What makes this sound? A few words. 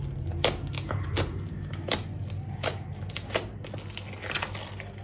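plastic handling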